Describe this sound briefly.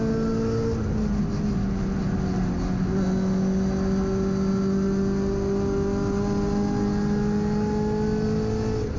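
Toyota GT86 CS Cup race car's flat-four engine heard from inside the cabin under hard driving. It holds a high, nearly steady note.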